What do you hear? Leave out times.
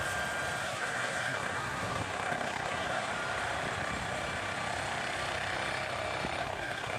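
Air ambulance helicopter lifting off, with a steady turbine whine over loud rotor noise.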